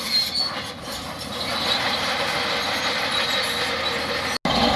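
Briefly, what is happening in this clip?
Shantui crawler bulldozer working, its engine running steadily under the squeal and clank of its steel tracks as it pushes rock.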